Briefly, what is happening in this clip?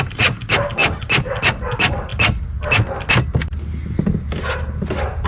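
Screws being driven with a hand tool to fasten a plastic air-intake housing.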